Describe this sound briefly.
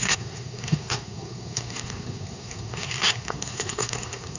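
Irregular crinkling, tearing and light clicking handling sounds.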